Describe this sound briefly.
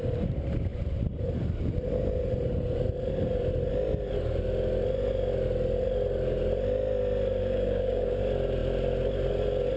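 BMW parallel-twin adventure motorcycle engine running under steady throttle on a gravel track, with low wind rumble on a helmet-mounted camera and gravel clatter under the tyres.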